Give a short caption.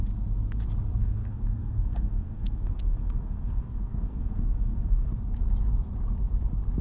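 Car driving, heard from inside the cabin: a steady low rumble of engine and road noise, with a few faint ticks.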